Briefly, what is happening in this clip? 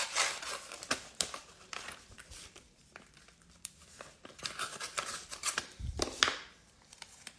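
Crinkling and rustling of glossy sticker sheets and their packaging being handled and sorted, in uneven spurts with small clicks and a couple of soft knocks.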